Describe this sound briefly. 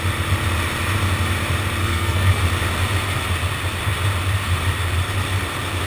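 Go-kart engine running steadily under way, heard close up from a camera mounted on the kart.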